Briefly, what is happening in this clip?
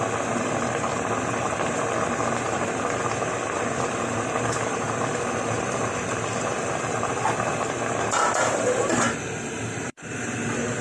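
Tuna in coconut milk simmering in a stainless steel pot, a steady bubbling hiss.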